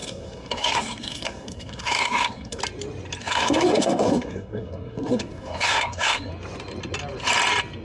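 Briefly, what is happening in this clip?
A hand ratchet on a tie-down strap being worked to tension the strap, its pawl clicking.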